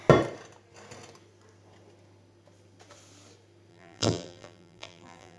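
Stainless-steel stand-mixer bowl and wire balloon whisk being handled: a loud metal knock about a third of half a second in and another about three and a half seconds in, with a few light clicks between.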